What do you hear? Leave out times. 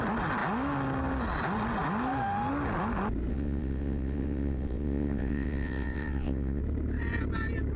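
A loud rushing noise.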